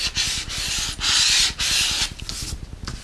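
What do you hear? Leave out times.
Hands rubbing and smoothing cardstock flat against a cutting mat: a few papery rubbing strokes.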